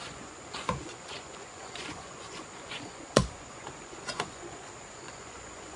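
One sharp strike of a hoe blade into bare dirt about three seconds in, with a few fainter knocks and clicks around it over a near-silent background.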